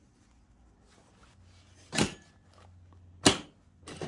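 Industrial lockstitch sewing machine: a low motor hum, two sharp clunks about two and three and a half seconds in, then a run of quick, uneven stitching knocks near the end.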